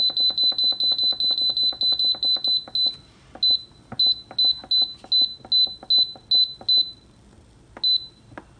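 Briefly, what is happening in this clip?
Instant Pot Duo control panel beeping as its time-adjust button is held and pressed to set the pressure-cook time.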